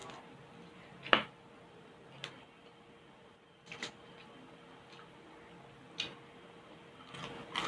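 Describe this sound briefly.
Close-up crunching and chewing of crispy fried pork belly, with irregular sharp crackles as the crisp skin is torn by hand and bitten.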